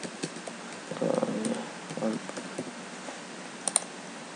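Computer keyboard typing: light, scattered key clicks, then one sharper click near the end, a mouse click.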